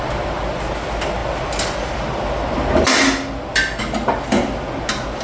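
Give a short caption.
Ratchet wrench clicking in short strokes as the blade bolts are run in on a riding-mower deck.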